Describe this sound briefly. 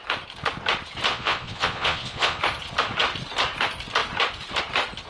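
A shuttle power loom with a dobby running at full speed.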